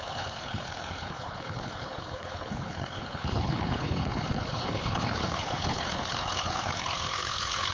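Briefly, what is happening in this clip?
Massey Ferguson 240 tractor's diesel engine running steadily as it pulls a disc harrow through dry ploughed soil: a constant drone with a steady whine. The sound's tone and level shift abruptly a few times.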